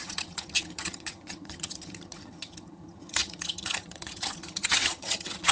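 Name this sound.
foil wrapper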